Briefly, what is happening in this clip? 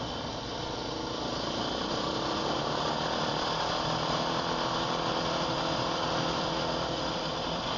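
Quad bike engine running under load, its pitch rising and falling with the throttle.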